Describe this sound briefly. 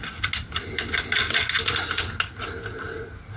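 Scattered light clicks and taps of metal on plastic.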